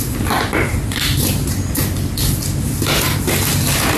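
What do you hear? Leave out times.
Handling of a brown paper envelope with a string-and-button closure: soft, scattered scrapes and ticks as the string is unwound.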